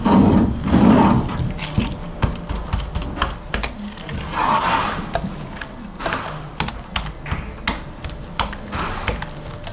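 Laminating roller worked back and forth over resin-wet glass fibre mat: a run of irregular light clicks and rattles from the roller, with louder scrubbing passes about four and a half seconds in and again near the end.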